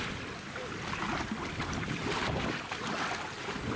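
Wind buffeting the microphone, with water lapping against a small boat's hull.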